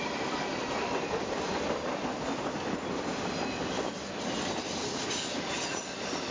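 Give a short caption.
Freight train cars, covered hoppers among them, rolling past close by: a steady, loud rumble and clatter of steel wheels on the rails, with a faint thin squeal of the wheels running under it.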